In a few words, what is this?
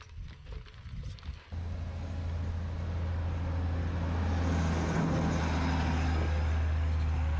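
combine harvester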